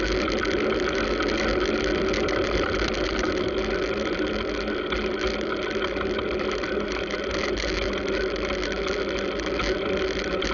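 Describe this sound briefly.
Street traffic of motor scooters and motorcycles, engines running steadily alongside, with a few sharp knocks.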